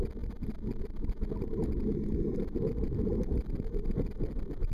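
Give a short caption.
Muffled underwater rumble of water moving around a submerged waterproof pocket camera, all low and dull with the highs cut off.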